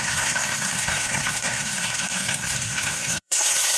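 Paneer cubes sizzling faintly in hot mustard oil as they fry, with a few light crackles. The sound drops out briefly about three and a half seconds in and comes back louder.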